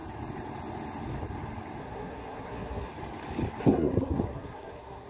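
Cotton baling press running, a steady mechanical rumble with a louder stretch about three and a half seconds in.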